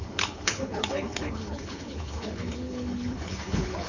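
Indistinct background voices over a steady low hum, with a few sharp clicks in the first second and a half.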